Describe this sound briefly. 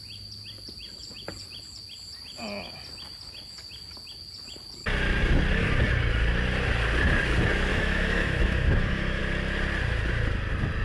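A steady high insect whine with short chirps repeating at an even pace.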